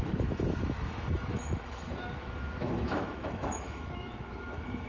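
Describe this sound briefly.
Garbage truck engine running with a steady low rumble.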